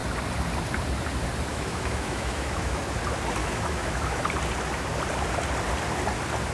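Water running and splashing steadily, with small scattered splashes through it.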